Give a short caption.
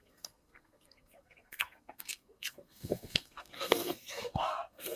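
Close-up eating sounds of braised beef trotter.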